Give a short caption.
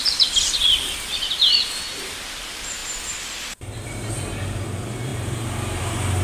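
Birds chirping and trilling in short high calls over faint open-air ambience.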